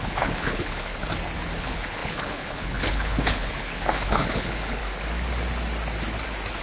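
Land Rover Defender 4x4's engine running as it drives slowly away over riverbed stones, with a stream rushing alongside and a few sharp clicks of stones under the tyres.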